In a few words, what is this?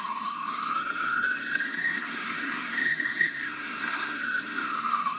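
tone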